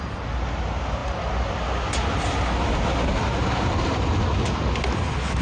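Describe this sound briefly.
A steady low rumble with a few sharp clicks and knocks.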